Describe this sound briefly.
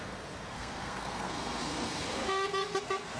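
Heavy trucks passing on a wet road, their air horns blasting several times.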